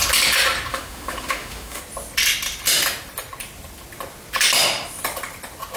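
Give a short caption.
Glass being pressure-flaked with a hand-held pressure flaker.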